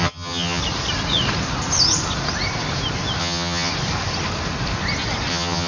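Outdoor ambience: a steady low rumbling noise with scattered short, high bird chirps, several close together about a second in. The sound drops out for an instant about a third of a second in.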